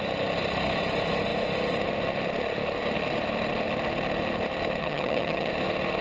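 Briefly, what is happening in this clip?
Racing kart engine running hard on track, a loud, continuous drone whose pitch shifts slightly as the throttle varies.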